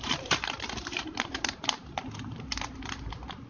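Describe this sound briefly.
Plastic packaging of a set of paintbrushes being pulled open by hand, crinkling and rustling with many irregular small clicks and taps.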